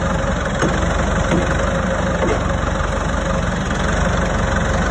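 New Holland tractor's diesel engine idling steadily, with three short sharp knocks in the first half.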